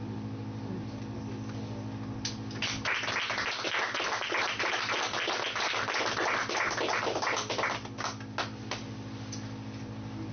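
A small audience applauding for about five seconds, starting about two and a half seconds in and tailing off into a few last claps. A steady low hum runs underneath.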